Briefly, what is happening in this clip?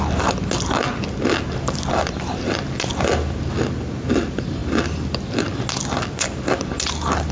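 Close-miked biting and chewing of a chunk of non-roasted Nakumatt edible clay.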